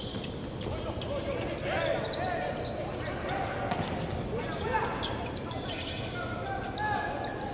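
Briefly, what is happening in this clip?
Indoor volleyball rally: sharp smacks of the ball being served, passed and hit.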